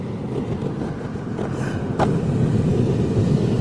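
An old pleated cabin air filter being squeezed and pulled out of its plastic housing, the filter scraping and crackling against the plastic, with a sharp snap about two seconds in. A steady low rumble runs underneath.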